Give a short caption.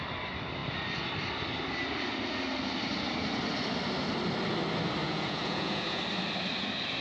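Airbus A350-900 airliner's Rolls-Royce Trent XWB turbofans on final approach.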